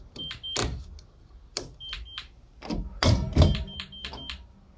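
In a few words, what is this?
alarm panel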